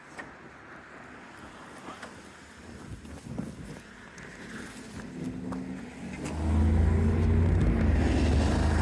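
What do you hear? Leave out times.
A few light clicks in near-quiet.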